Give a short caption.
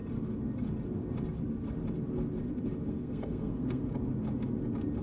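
Dark ambient drone.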